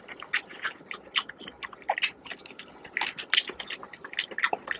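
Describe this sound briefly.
Close-miked chewing of crispy Popeyes fried chicken: repeated bites and chews make a dense run of small crackles, clicks and wet mouth sounds.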